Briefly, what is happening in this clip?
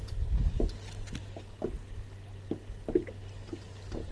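Scattered light taps and knocks of a crappie being handled and laid on a ruler aboard an aluminum boat, over a low steady rumble.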